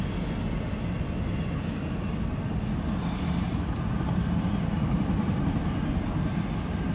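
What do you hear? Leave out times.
CSX freight train with autorack and intermodal cars rolling past, wheels running on the rails in a steady, continuous noise.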